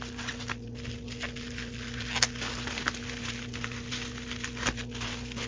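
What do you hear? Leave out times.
Plastic bubble wrap crinkling and rustling as hands unwrap it.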